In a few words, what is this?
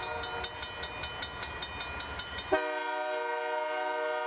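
crossing bell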